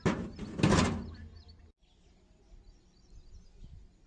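Metal parts rattling and scraping as they are handled inside an electrical starter panel box, in two bursts over the first second or so. This is followed by faint background and a short click near the end.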